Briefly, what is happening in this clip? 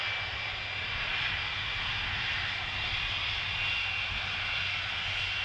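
Jet airliner engines on an arriving aircraft, running loud and steady with a high fan whine.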